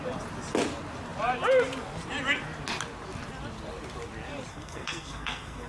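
A pitched baseball smacks into the catcher's mitt with one sharp pop, and about a second later a voice calls out loudly. A few lighter clicks follow later on.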